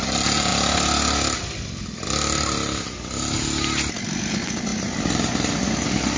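Small 49cc mini dirt bike engine revved twice, each blip lasting about a second and a half, then dropping back to a lower, uneven idle for the rest.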